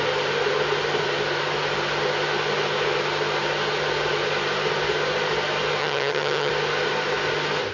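Enkho personal bullet blender's motor running at a steady high speed, blending milk and nuts into a thick drink. It is switched off and spins down about a second before the end.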